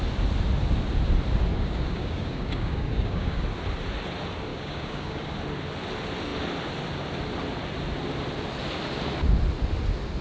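Ocean surf washing and breaking, with wind buffeting the microphone as a low rumble. The rumble is heavier at the start, eases through the middle and comes back near the end.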